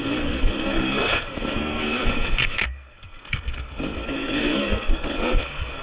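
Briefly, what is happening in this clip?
Dirt bike engine revving up and down repeatedly under hard riding.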